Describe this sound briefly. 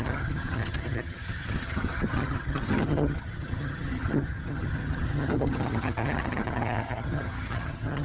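Wind rushing over the camera microphone on a fast downhill mountain bike descent, with tyres rolling over a dirt trail and frequent knocks and rattles from the bike over bumps.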